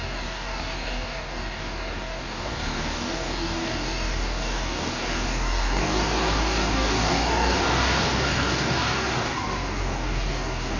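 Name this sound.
tractor engine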